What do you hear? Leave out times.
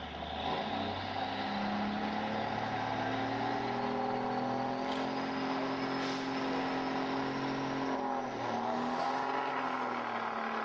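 Pulling truck's engine running hard under heavy load as it drags the weight-transfer sled down the dirt track.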